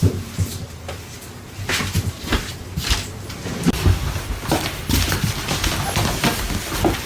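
Irregular knocks, thumps and brief scrapes of household things being handled and moved about, with footsteps on a wooden floor.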